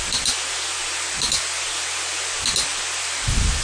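Computer mouse button clicked three times, about a second apart, each click a quick press-and-release pair, with dull low thumps alongside over a steady low hum.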